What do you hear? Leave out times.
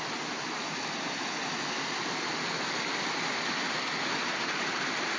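Shallow stream rushing over a flat rock slab and a small waterfall.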